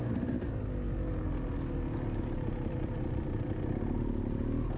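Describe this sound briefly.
Single-cylinder enduro dirt bike engine being ridden along a rough trail.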